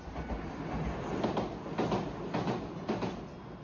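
Hiroden tram passing close by, its wheels rumbling and knocking over rail joints in a string of sharp clacks as it runs over a level crossing and onto a steel girder bridge. The clatter thins out near the end.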